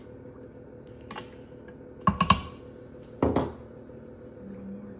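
Kitchen clatter: a plastic stirring tool knocking against a stainless-steel cooker pot and being set down. A light click comes first, then three quick sharp knocks with a short ring, the loudest part, then a duller knock about a second later.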